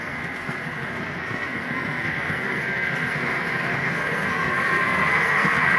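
Model Union Pacific streamliner passenger train running on the layout, a steady mechanical running sound with a whine that grows louder as the train comes closer.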